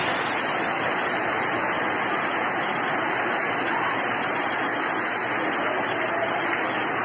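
Floodwater gushing through a gap beside a fence and splashing into a flooded yard: a steady rushing and splashing of water.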